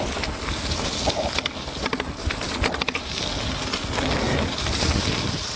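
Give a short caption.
Electric mountain bike ridden over a gravel track: tyres crunching over loose stones with many small knocks, over a steady rush of wind on the microphone.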